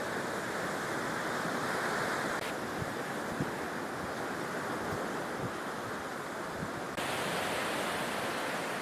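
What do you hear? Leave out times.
Surf breaking on a sandy shore, a steady rushing noise that changes abruptly in level and tone several times.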